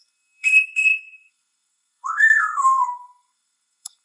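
African grey parrot whistling: two short, clear high notes about a second in, then a longer note that slides down in pitch.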